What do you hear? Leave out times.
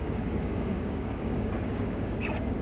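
Combine harvester running steadily while cutting wheat, its engine and threshing machinery a constant hum as heard from the cab.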